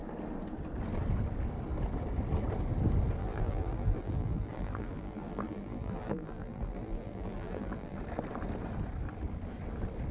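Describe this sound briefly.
Wind buffeting the camera microphone while an electric mountain bike's tyres roll over a dry dirt singletrack, with the frame and parts rattling on the bumps.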